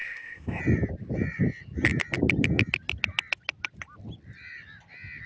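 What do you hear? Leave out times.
Grey francolins calling.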